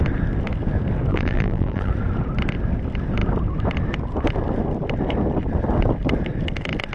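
Wind buffeting the microphone, a dense steady rumble, with many sharp clicks scattered throughout.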